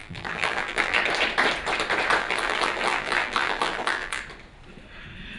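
Audience applauding. The clapping fades out about four and a half seconds in.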